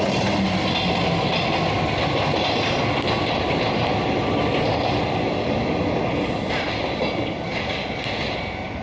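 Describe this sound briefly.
Mizuma Railway 1000-series electric train pulling away, its wheels clicking over the rail joints. It fades steadily as it moves off.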